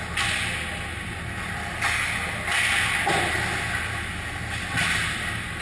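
Ice hockey play on the rink: about five sharp scraping hisses of skate blades and sticks on the ice, coming every second or so, each fading quickly in the rink's echo.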